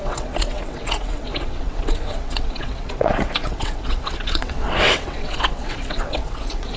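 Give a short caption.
Close-miked chewing of soft pork floss bread, with irregular short mouth clicks and smacks.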